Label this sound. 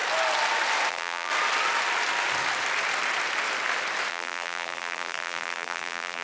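audience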